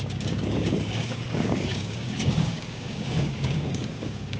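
Off-road rig's engine running as it crawls over rock ledges, heard from inside the cab, with scattered knocks and rattles over the steady engine hum.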